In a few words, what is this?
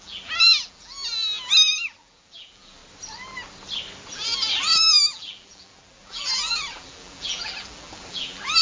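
kitten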